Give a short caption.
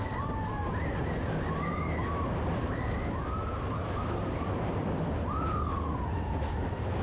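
Mine-train roller coaster cars running along the track with a steady low rumble and rush of air. Over it come repeated high squeals that rise and fall.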